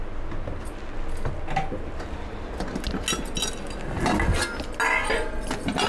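Kitchen utensils and containers clinking and knocking together, a handful of sharp clinks in the second half, while whole spices are being measured out.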